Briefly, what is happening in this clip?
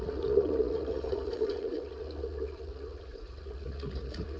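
Scuba diver's exhaled bubbles from a regulator underwater.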